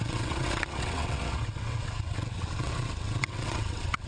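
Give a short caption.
Dirt bike engine running and revving as it is ridden fast over a rough, muddy trail, heard through a camera mounted on the bike or rider, with heavy low rumble and many knocks and rattles from the bumps. There are two brief sharp dropouts.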